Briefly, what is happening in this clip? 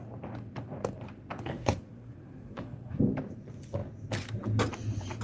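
Close-miked eating sounds: irregular wet smacks and mouth clicks of someone chewing Indian sweets.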